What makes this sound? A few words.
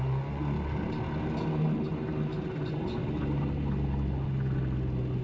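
outboard motor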